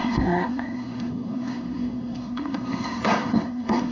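Bamboo cutting board knocking on a kitchen countertop as it is set down and shifted into place: a light knock just after the start, then three wooden knocks a little over three seconds in, the first the loudest, over a steady low hum.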